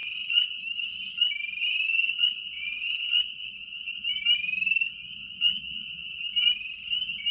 Sound effects > Animals
taken in canada with iphone 13 around midnight